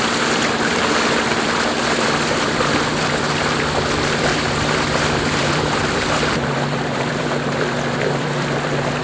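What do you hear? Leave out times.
Steady drone of a boat's engine under way, with a few constant low hum tones, over an even rush of water and air noise.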